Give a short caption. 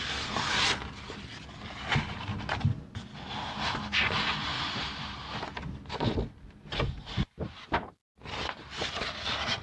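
Soft scratching and rubbing strokes on the paper of an old calendar page.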